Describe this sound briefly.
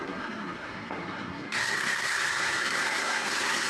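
Lionel 58 rotary snowplow, a motorized O-gauge toy train unit, running on three-rail track with a whirring electric motor.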